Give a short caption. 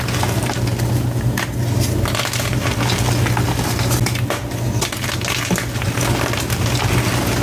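Dyed gym chalk blocks being crushed by hand: a dense, continuous crunching and crackling as the blocks break into chunks and powder. A low steady hum runs underneath.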